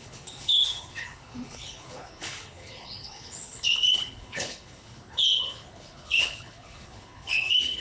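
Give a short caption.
Small caged finches chirping.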